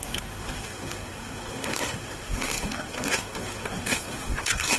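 Crisp crunching and chewing of crispy deep-fried potato strips (sambal goreng kentang): short, sharp crunches scattered through, more of them close together near the end.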